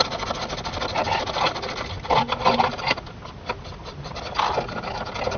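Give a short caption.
Scraping and rubbing with many small clicks: hands and tools working at a Catalina 25 sailboat's swing keel under the hull.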